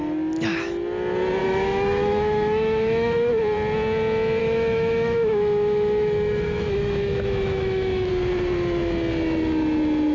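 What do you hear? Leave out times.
Racing sportbike engine at high revs, heard from on board over wind rush, its note rising and falling as the rider accelerates out of and brakes into corners.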